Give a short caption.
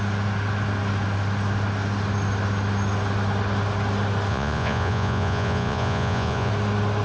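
Caterpillar D6R XL bulldozer's diesel engine running steadily under load while the dozer pushes soil.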